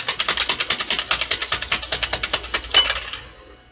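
A deck of tarot cards being shuffled by hand: a fast, even run of card clicks, about ten a second, that thins out and stops a little past three seconds in.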